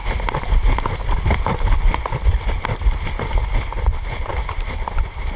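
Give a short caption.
Labrador retriever swimming a river, heard from a camera strapped to its back: water splashing and sloshing around the dog.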